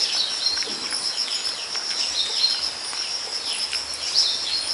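Outdoor ambience of a steady, high, pulsing insect trill with scattered short falling bird chirps over it.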